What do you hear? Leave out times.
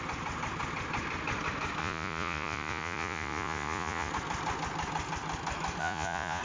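Single-cylinder diesel engine of a homemade rice-milling vehicle running steadily with an even, fast beat as the vehicle drives slowly past, growing louder as it comes near.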